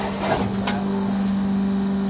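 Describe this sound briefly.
Hydraulic power unit of a fly ash brick machine running: its electric motor and pump give a steady hum. Several sharp metallic knocks and clanks sound over it as the valve lever is worked.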